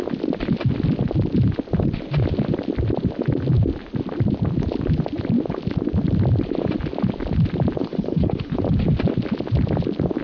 Hot spring.Seething and bubbles(2lrs,mltprcssng)
Artificial texture of bubbles and boiling sound. Can be used for different purposes. By lowering and raising the pitch, you can resize the source. It was originally created as part of this sound:
Enjoy it. If it does not bother you, share links to your work where this sound was used.
boiler, general-noise, sound, background-sound, hot, water, wet, ambient, spring, lava, cinematic, boiling, environment, ambience, background, field-recording, sound-design, atmosphere, bubbles